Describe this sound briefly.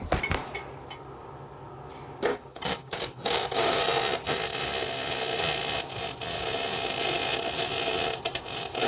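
MIG welding arc on steel pipe: a few short sputtering arc starts.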